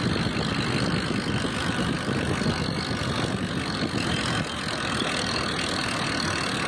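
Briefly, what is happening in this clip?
Wind rushing over the microphone and tyre noise from a bicycle riding along an asphalt bike path, steady throughout.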